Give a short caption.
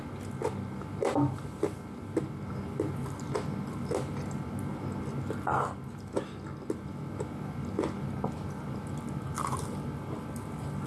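Close-up chewing and biting into crispy fried chicken, with irregular sharp crunches of the coating that come in clusters between quieter chewing.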